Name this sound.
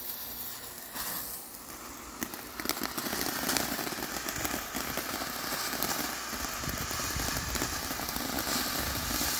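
firework fountain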